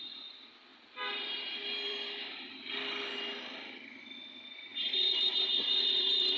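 Street traffic with vehicle horns honking: short honks about one and a half and three seconds in, then a long, loud honk held from about five seconds in.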